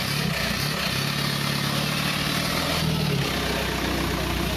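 Engine of a modified Suzuki Samurai off-road trial 4x4 running under throttle at a steady pitch, then easing to a lower, steady idle about three and a half seconds in.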